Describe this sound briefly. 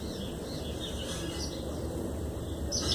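Sanhaçu tanagers at a papaya feeder.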